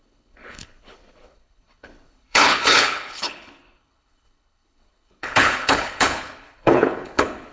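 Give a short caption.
Sheet-metal work on a small 18-gauge steel repair piece. First scattered clicks and clanks as the bending brake and metal are handled.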